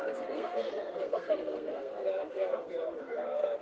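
Chatter of a group of people talking at once, several voices overlapping with no single speaker standing out.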